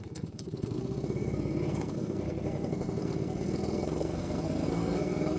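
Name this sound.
motor scooter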